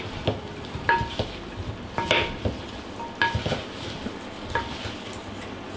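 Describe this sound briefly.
Gloved hands tossing a wet chopped salad of herring, apple, pickles and onion in a large glass bowl: squelching and rustling, with irregular sharp clicks as fingers and pieces knock the glass, some leaving a brief ring.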